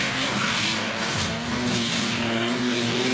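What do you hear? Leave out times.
Several full-size SUVs and pickups racing on a dirt oval, their engines revving and accelerating together, the pitch rising and falling as they pass and as they throttle through the turns.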